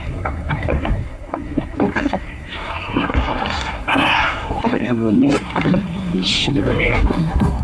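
Irregular knocks, clicks and rustling as a large snapper is lifted out of a landing net on a jet ski, with water lapping against the hull. Short breathy sounds from the angler come about four and six and a half seconds in.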